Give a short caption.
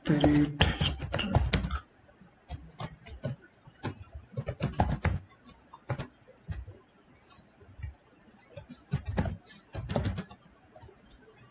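Computer keyboard typing in short, irregular bursts of keystrokes.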